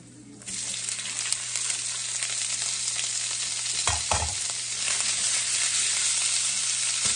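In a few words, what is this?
frying pan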